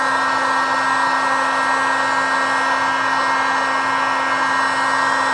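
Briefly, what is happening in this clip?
A cheap Harbor Freight heat gun switched on with a click.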